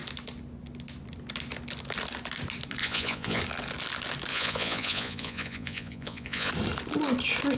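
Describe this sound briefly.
A cardboard trading-card box torn open by hand and the clear plastic wrapping around the cards crinkled and pulled apart, giving an irregular run of crackling rustles and tearing.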